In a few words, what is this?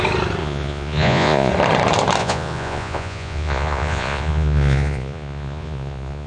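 car engine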